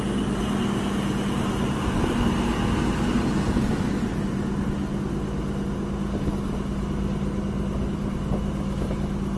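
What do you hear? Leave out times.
Passenger train running, heard from a carriage window: the locomotive's steady drone over the rumble of wheels on the track.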